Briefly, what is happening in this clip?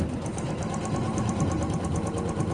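Janome electric sewing machine stitching a straight seam through layered quilting cotton at a steady speed, the needle mechanism making a rapid, even ticking.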